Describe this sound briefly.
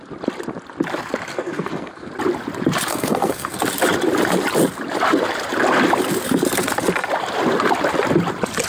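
Wind buffeting the microphone and water sloshing and splashing against a sailing kayak's hull on choppy sea, swelling and dropping unevenly.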